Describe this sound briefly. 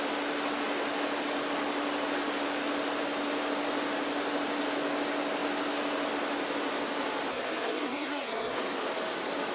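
Powerful jet of water from a raised nozzle plunging into a pool: a loud, steady rushing splash.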